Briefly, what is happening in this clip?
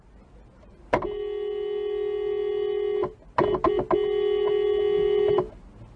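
Car horn sounding in three goes.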